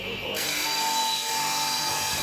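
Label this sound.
tile saw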